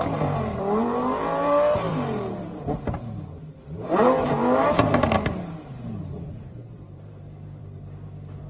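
Lamborghini Huracán's V10 being blipped twice in the stand: the revs climb and fall back, then a second rev a couple of seconds later, after which the engine settles to a steady idle.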